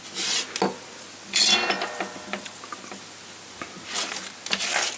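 Handling noise on a workbench: a few light clicks and knocks as a dismantled glass filament LED bulb and its wire leads are put down, the loudest knock a little under two seconds in, with a brief ring after it.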